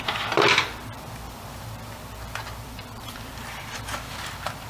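Handling noise at a worktable: a short clatter about half a second in, then a few faint light clicks as a paper-strip sculpture and a hot glue gun are handled.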